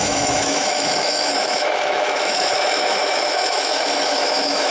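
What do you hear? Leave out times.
Wood lathe running steadily while a chisel cuts into the spinning guava root.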